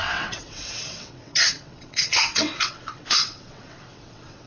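Aluminium soda can of Coca-Cola being handled and opened: several sharp clicks and taps, ending in the loudest crack about three and a half seconds in.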